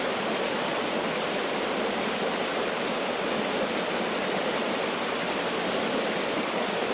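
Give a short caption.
A small woodland waterfall and the shallow stream below it running over rocks: a steady, even rush of water that neither rises nor falls.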